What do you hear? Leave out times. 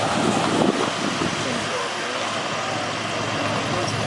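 Indistinct, faraway voices over a steady low hum of idling vehicles.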